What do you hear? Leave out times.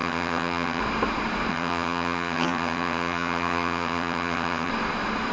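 Steady hum and fan-like noise inside the cabin of a stationary Maruti Baleno RS as it idles.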